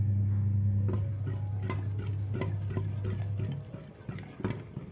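A ladle stirring thick saag in a metal pot, knocking and scraping against the pot's sides with several sharp clacks, as maize-flour paste is worked in to thicken the greens. A steady low hum runs underneath and stops a little past halfway.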